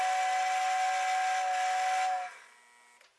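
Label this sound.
model train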